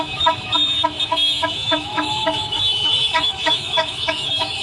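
A car horn sounding in a rapid, even string of short toots, about six a second, over motorcade traffic noise, with a longer horn note about two seconds in.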